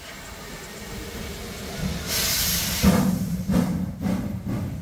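Steam locomotive pulling away from a standstill: a loud burst of steam hiss from the open cylinder drain cocks about two seconds in, then slow exhaust chuffs, about two or three a second.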